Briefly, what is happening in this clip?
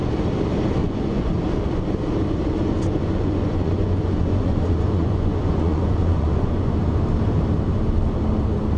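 Turbocharged 13B rotary engine of a 1972 Mazda RX2, heard from inside the cabin, running at low revs with a steady low rumble as the car rolls slowly after a quarter-mile pass.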